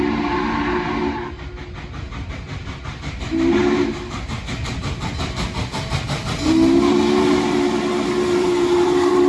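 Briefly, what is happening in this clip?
Norfolk & Western 611's steam chime whistle blowing a long blast, a short one and another long one.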